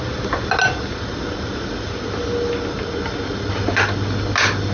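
A few sharp clicks and taps, a close pair about half a second in and three more in the last two seconds, as a plastic slotted spatula knocks against a non-stick frying pan and is worked under a cooking pancake.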